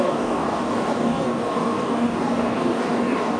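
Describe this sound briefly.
Tokaido Shinkansen train at the platform.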